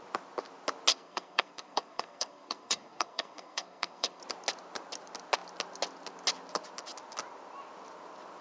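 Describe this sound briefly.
A football being juggled on the feet.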